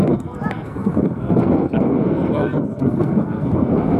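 Indistinct shouting voices of footballers on the pitch, with a choppy low rumble of wind buffeting the microphone.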